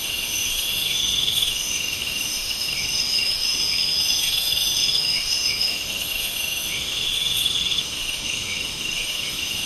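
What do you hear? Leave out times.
Night insects, crickets or bush crickets, chirping in a steady repeating pattern.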